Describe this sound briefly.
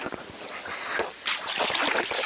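Underwater sound of scuba divers' regulator exhalations.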